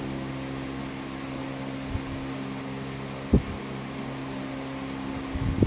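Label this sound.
machine hum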